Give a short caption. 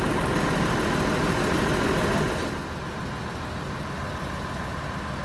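Fiat M4 diesel railcar's engine idling at a standstill, a steady running sound with a faint constant whine.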